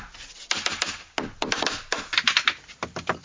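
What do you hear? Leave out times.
Irregular taps, knocks and scrapes of hands working wet mud against split-bamboo walls.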